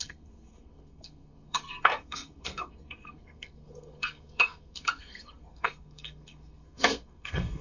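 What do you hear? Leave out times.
Chopsticks and metal spoons clinking against bowls and pots as people eat around a portable gas burner: scattered sharp clicks and clinks.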